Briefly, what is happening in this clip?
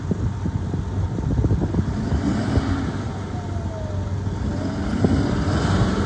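2012 Ford F450's 6.7-litre Power Stroke V8 diesel idling steadily.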